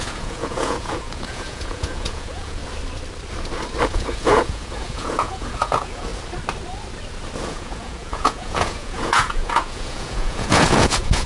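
Handling noise as things are moved about at close range: scattered rustles and clicks, a sharp click about two-thirds of the way through, and a quick run of louder rustling and knocks near the end.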